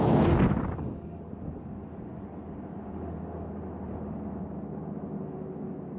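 A motor vehicle passes close by, loudest about half a second in and fading over the next second, followed by a steady engine running sound.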